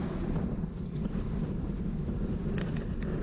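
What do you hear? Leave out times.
Motorcycle engine running steadily at cruising speed, with wind buffeting the microphone.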